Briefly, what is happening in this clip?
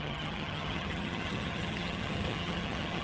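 Class 42 Warship diesel-hydraulic locomotive D821's Maybach V12 diesel engines idling while the locomotive stands.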